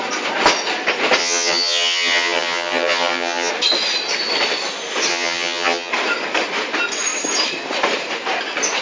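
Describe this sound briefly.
Electric multiple-unit commuter train running at speed, heard from its open doorway: steady wheel and track noise with rapid clicking over rail joints and points, and occasional high wheel squeals.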